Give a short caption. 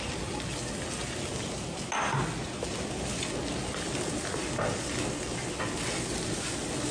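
Kimchi fried rice and beef sizzling in a nonstick wok as they are stirred with a wooden spatula.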